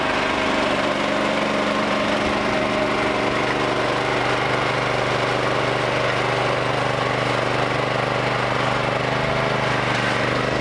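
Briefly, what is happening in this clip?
Gravely Pro-QXT walk-behind tractor's gasoline engine running steadily under load as it drives a front brush-cutter deck across grass.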